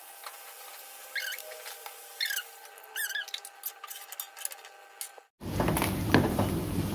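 A few short, high chirps with a gliding pitch, spaced about a second apart. After a sudden cut about five and a half seconds in, a louder steady noise follows: a pot of coconut-milk chicken curry bubbling as it is stirred with a plastic ladle.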